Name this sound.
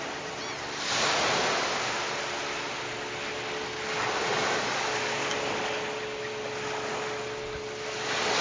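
surf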